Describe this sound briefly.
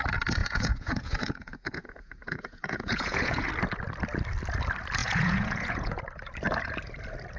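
Sea water sloshing and gurgling around a camera held at the surface beside a moving boat, in loud, irregular surges with short lulls.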